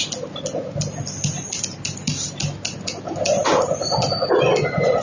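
Ballpoint pen writing on lined paper: faint, irregular scratches and ticks as the words are written.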